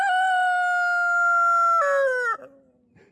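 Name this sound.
rooster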